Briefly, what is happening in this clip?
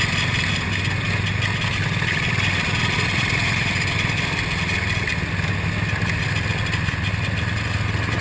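TaoTao Coolster 125 ATV's small single-cylinder four-stroke engine running at a steady speed while riding along a dirt track.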